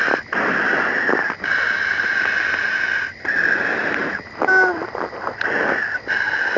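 Steady hiss and breathing inside a protective suit's helmet, picked up by its own microphone; the hiss breaks off briefly every second or so. A short pitched sound that glides down comes about four and a half seconds in.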